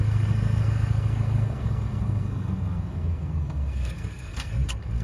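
A 700-horsepower car's engine running with a steady deep rumble, heard from inside the cabin while cruising. It eases off about two seconds in and dips lower near the end, where two short sharp clicks are heard.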